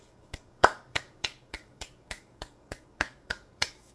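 Finger snapping: about a dozen crisp snaps in an even rhythm of roughly three a second, starting about half a second in, the second one the loudest.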